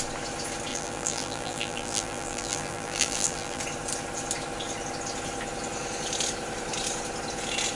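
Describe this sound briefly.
Small kitchen knife chopping cauliflower florets into fine crumbs held in the hand: faint, irregular crisp clicks as the blade cuts through the florets, over a steady background hum.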